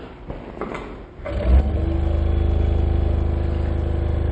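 Hawk G4 scroll saw switched on about a second in, coming up to speed and then running steadily with a fast, even hum. A few faint clicks come before it.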